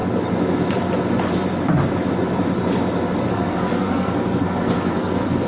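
A hot glue gun set down on a table with a single sharp knock about one and a half seconds in, over a steady low hum of room noise.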